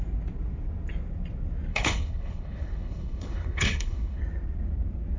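Two sharp clicks of wooden cabinet doors being opened and shut, their catches snapping, the second about two seconds after the first, over a low steady hum.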